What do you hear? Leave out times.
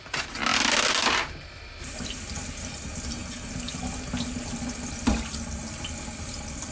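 Kitchen tap running into a stainless steel sink while dishes are rinsed by hand, with scattered light knocks and clinks of items against the sink and dish rack.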